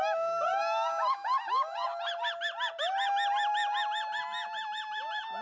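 Several loud, high-pitched hoots sounding over one another, some held steady and some swooping, with a fast warbling run in the middle.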